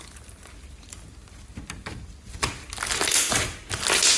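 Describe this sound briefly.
Hands kneading, folding and pressing a thick slime studded with foam beads. It gives clusters of quick, wet crackles with short quieter pauses between handfuls.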